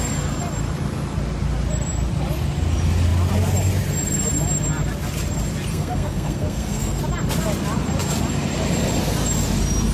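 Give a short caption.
A vehicle's engine running steadily at walking pace, a constant low hum heard from inside the cabin.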